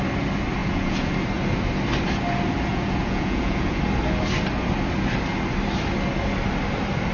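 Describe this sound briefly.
Steady rushing air and low hum of a Boeing 777-300ER's cabin ventilation while the aircraft waits to depart, with a faint thin whine running through it. A few short paper rustles come from a seat-guide booklet being handled.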